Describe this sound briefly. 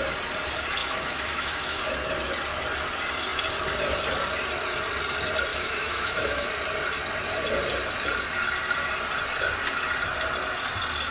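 Toilet tank refilling after a flush: water runs steadily through a newly installed fill valve into the tank of a Toto one-piece toilet.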